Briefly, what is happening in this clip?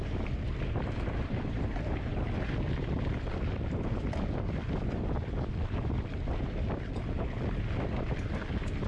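Wind buffeting the microphone of a camera on a mountain bike being raced, a steady rumble, with faint clicks and rattles from the bike and its tyres on a sandy forest trail.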